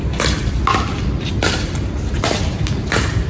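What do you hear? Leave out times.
Pickleball rally: paddles popping a hard plastic ball back and forth in a quick exchange at the net.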